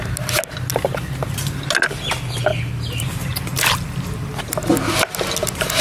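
Large kitchen knife chopping peeled raw papaya on a wooden board: sharp knocks of the blade on the board at irregular intervals, with chickens clucking in the background.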